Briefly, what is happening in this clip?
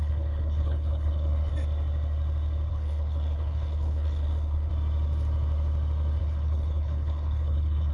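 Boat engine idling with a steady, loud low hum.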